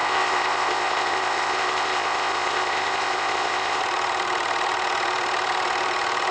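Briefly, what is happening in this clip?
8mm film projector running steadily: a fast, even mechanical clatter of the film transport with the whir of its motor.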